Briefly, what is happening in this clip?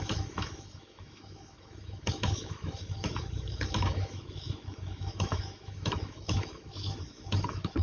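Computer keyboard keys pressed in short, irregular runs of a few strokes.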